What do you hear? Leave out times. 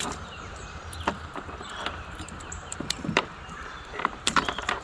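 Irregular clicks and knocks of metal fishing pliers and a lure's treble hooks against a plastic kayak while a hooked fish is being unhooked, over steady water noise.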